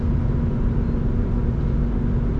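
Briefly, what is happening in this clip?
Irizar ie tram battery-electric bus under way, heard from inside the cabin: a steady running noise with a constant low hum.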